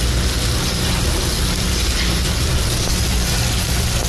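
Vegetables sizzling and simmering in a black iron wok: a soft, steady hiss, with one faint click about three seconds in.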